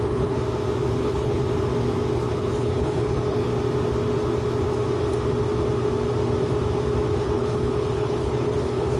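A steady machine hum with a constant low tone over a hiss, unchanging throughout.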